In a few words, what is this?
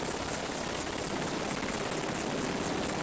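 helicopter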